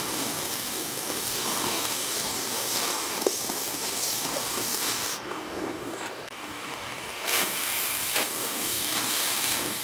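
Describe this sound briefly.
Oxy-acetylene cutting torch hissing steadily as it cuts a circle through steel plate.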